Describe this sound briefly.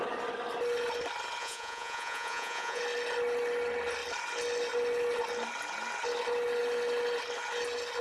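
Drill press running and boring holes in small maple pieces.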